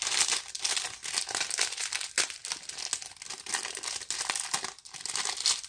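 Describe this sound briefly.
Clear plastic jewelry bag crinkling and crackling as a necklace on its cardboard card is slid into it and the bag is handled, in irregular small surges.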